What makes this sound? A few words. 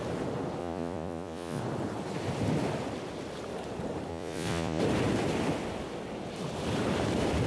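ocean waves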